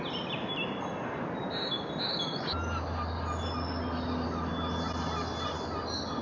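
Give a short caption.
Garden songbirds chirping and whistling in many quick, overlapping calls over a steady outdoor hiss.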